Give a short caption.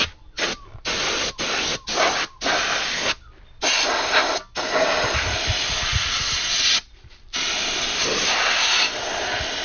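Water jet from a washing lance hissing against a TVS Wego scooter's wheel and engine.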